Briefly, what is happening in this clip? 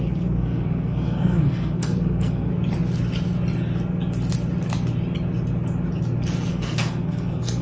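Snow crab leg shells cracking and snapping as they are broken apart by hand, in scattered sharp cracks at irregular intervals.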